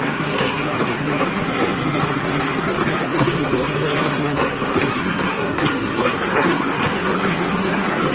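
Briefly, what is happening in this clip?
GS-1100 folder gluer running in production, a steady mechanical clatter from its belts, rollers and folding sections with a rapid ticking as box blanks feed through.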